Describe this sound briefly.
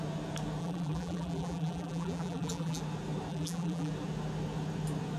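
Small circulation pump running with a steady hum, water churning through its tubing into the tank, with a few faint clicks or pops scattered through.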